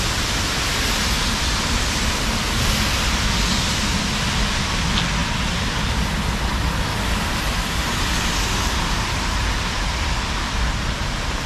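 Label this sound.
rain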